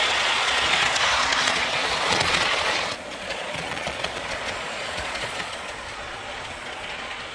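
HO scale model train running along the track, its motor hum mixed with fast clicking of wheels over rail joints. The sound drops abruptly about two and a half seconds in, then fades away.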